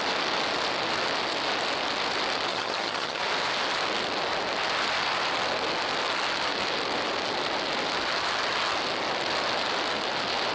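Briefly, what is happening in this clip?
Steady, loud rush of airflow over a wing-mounted camera on a light aircraft in flight, an even noise with no distinct tones or changes.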